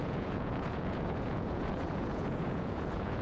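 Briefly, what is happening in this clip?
Steady wind rush over the microphone of a camera on a KTM sport motorcycle riding at speed on a wet road, with the bike running and its tyres on the wet tarmac underneath.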